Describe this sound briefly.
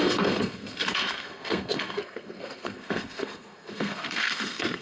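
Plastic microscope-slide storage boxes handled by hand.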